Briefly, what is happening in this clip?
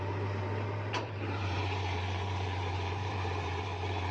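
Diesel engines of a tracked excavator and a dump truck running steadily while the excavator loads soil into the truck, a deep continuous hum.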